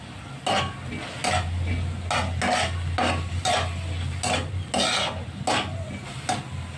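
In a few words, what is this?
spatula stirring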